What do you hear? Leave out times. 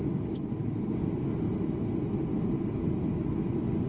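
Steady cabin noise of a jet airliner in flight, heard at a window seat: a dense, even low rumble of engines and rushing air, with a faint steady tone above it.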